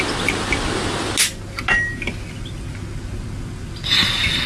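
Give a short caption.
A Pepsi can opened by its ring-pull.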